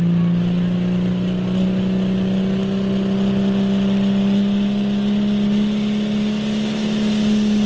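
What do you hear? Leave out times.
Loud turbocharged diesel pickup trucks at full throttle pulling a weight-transfer sled.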